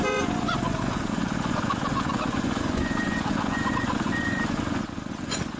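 A small tractor engine running steadily, with a short horn toot right at the start and three short high beeps around the middle.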